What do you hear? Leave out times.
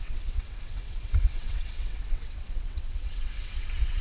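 Mountain bike going through a shallow river crossing.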